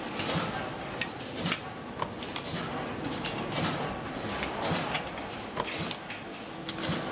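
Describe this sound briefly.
Factory clatter: irregular sharp metallic knocks and clanks as stainless-steel wire dish-rack parts are handled and worked at a press brake, over a steady workshop hum.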